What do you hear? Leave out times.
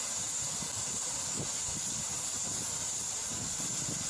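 Steady high hiss of steam from a steam ploughing engine, over a rough low rumble and scattered knocks from the cable-hauled plough and its gear.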